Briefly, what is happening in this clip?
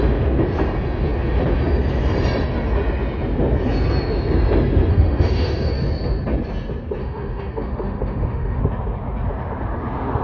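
Freight train cars rolling past at speed: a steady rumble of steel wheels on rail with repeated high-pitched wheel squeal.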